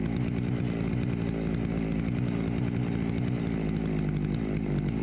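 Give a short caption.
Holzfforma G660 two-stroke chainsaw engine running a Lewis MK2 capstan winch, holding a steady pitch.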